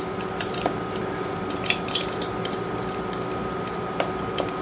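Rabbit meat being pressed and turned in a pan of flour, with the metal pan knocking against the pot: soft, irregular little clicks and rustles, over a faint steady whine.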